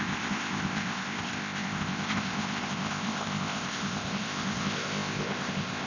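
Kubota combine harvester running steadily as it cuts rice: a constant low engine hum over a broad rushing noise from the machine, growing slightly louder as it comes closer.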